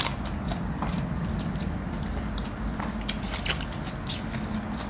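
A person eating stir-fried clams, sucking the meat from the shells and chewing, with scattered small clicks over a steady low hum.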